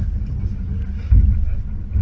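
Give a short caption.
Wind and sea noise on a small open boat.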